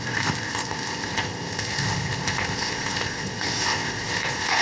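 Metal spoon stirring a crumbly flour-and-semolina dough mix in a glass bowl: faint scraping with scattered light taps against the glass, and one sharper clink near the end.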